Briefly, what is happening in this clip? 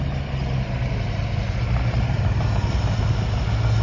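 Diesel engines of small Komatsu D20 crawler bulldozers running steadily under load as they push dirt.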